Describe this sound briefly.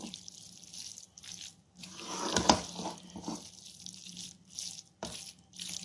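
Carrot halwa (gajar ka halwa) being stirred and mixed with a spoon in a cooking pot: irregular scraping and stirring strokes with short pauses between them.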